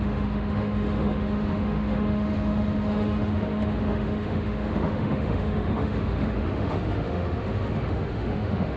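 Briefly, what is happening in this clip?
Tokyu 8500-series electric train running at steady speed, heard from inside the car: a continuous rumble of wheels on rail with a steady motor hum.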